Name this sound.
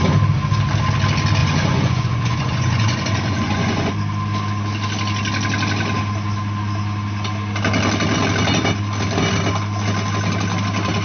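woodworking machine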